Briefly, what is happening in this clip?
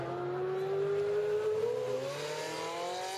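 Ferrari sports car engine accelerating hard, its note climbing and dropping back at each of about three upshifts.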